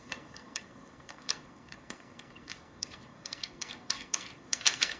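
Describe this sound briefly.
Metal parts of a PanaVise circuit board holder clicking and clinking as they are handled and fitted together.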